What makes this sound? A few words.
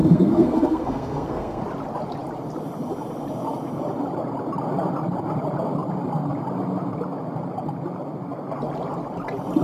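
underwater bubbles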